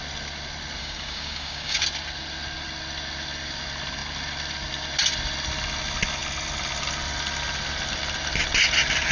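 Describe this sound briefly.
Stand-on compact tracked loader's engine running steadily with a low hum as the machine drives over grass.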